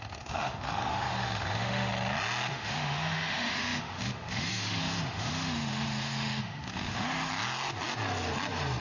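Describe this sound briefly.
Mega truck engines revving hard, their pitch rising and falling again and again as the big-tyred trucks power up steep dirt hills and throw mud.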